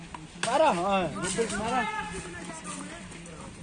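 Young men's voices shouting calls during a game of cricket, starting sharply about half a second in and trailing off after a couple of seconds, over a steady low hum.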